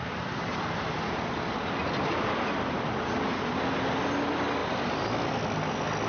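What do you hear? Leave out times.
Heavy diesel trucks rolling past one after another, engines running with tyre and road noise.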